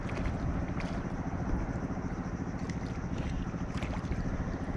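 Wind buffeting the microphone over a steady low hum, with faint light splashes as a small hooked fish skips across the water surface.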